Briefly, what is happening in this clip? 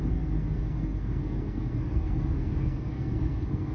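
Steady low rumble of a van's engine and road noise heard inside the cabin while driving, with a faint steady hum over it.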